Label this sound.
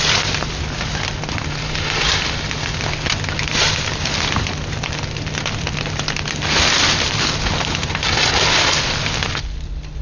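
brush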